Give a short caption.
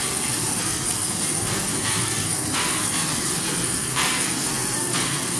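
Automatic turntable pallet stretch wrapper (Yupack T1650F) running a wrapping cycle: a steady mechanical running noise with a thin high whine on top and occasional faint light clicks.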